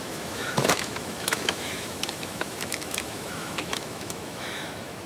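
A woman breathing hard in soft, recurring puffs, out of breath from the uphill climb. Scattered short clicks and rustles of handling run through it.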